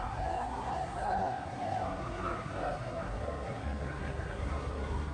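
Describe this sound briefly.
Fire engine siren heard from inside the cab, wailing: each cycle rises quickly.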